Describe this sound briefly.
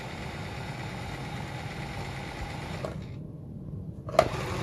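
Elna 9000 computerized sewing machine running in three stretches under the foot control, stopping between them.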